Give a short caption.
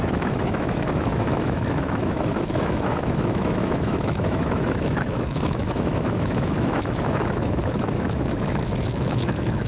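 Steady wind noise rushing over the microphone of a moving camera, with rolling tyre noise from the road underneath.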